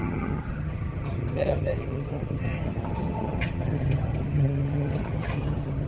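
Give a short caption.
Cattle mooing.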